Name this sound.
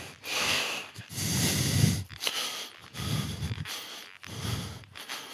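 breathing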